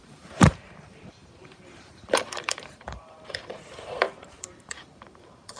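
Handling noise: one sharp knock about half a second in, then scattered clicks and rustling from the second half onward.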